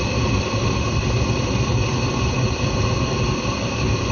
Sound effects > Natural elements and explosions
FIREGas-Samsung Galaxy Smartphone Stove, Burn, Looped Nicholas Judy TDC
A gas stove burning. Looped.
loop, gas, Phone-recording, burn, stove